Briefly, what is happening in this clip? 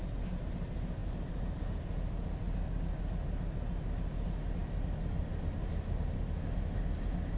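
Diesel switcher locomotive's engine running with a steady low rumble as it creeps slowly toward and past, growing gradually louder as it draws close.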